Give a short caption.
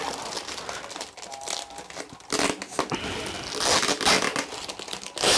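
Plastic parcel wrapping crinkling and rustling as hands work it open.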